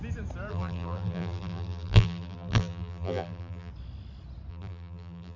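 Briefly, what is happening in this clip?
A volleyball being struck by hand: four sharp slaps.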